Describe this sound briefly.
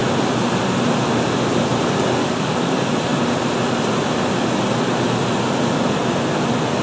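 Steady faint hiss with a faint low hum underneath: the background noise of a live broadcast audio feed, with no distinct event.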